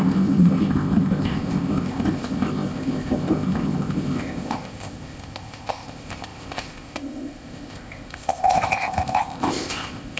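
Water running from a water-dispenser tap into a plastic cup for about five seconds, then stopping. About eight and a half seconds in, a cluster of knocks and clinks as plastic cups are handled.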